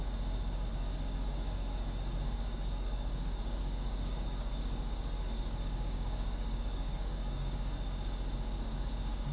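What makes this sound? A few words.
boat engine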